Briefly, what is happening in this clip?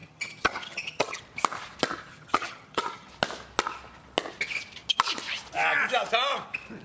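Pickleball doubles rally.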